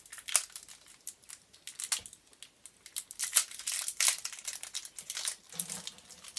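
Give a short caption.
Thin plastic wrapper crinkling and crackling in a child's fingers as it is picked and torn open, in quick irregular crackles.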